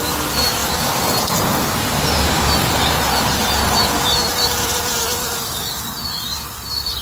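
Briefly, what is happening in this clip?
Honeybees buzzing in flight around flowers. The hum swells and fades as bees pass close.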